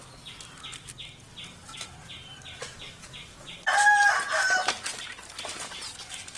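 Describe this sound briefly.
Farmyard chickens clucking.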